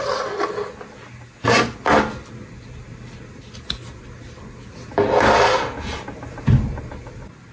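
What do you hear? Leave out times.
Hard plastic parts of a Mickey Mouse fun house toy playset being handled: scattered clicks, taps and short scrapes as pieces are turned and figures set in place.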